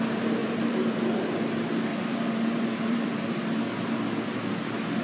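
Alstom R160A-2 subway train standing at the platform with its equipment running: a steady rush like air conditioning with a constant low hum underneath.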